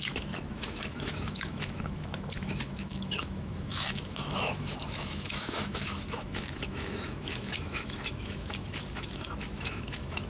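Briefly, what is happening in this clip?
Close-up eating sounds of cheese kunafa: the crisp shredded-pastry crust crunching and crackling under bites and chewing.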